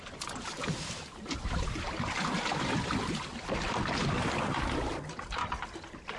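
Wind buffeting the microphone and water against the hull of a drifting boat, with a few short knocks from handling.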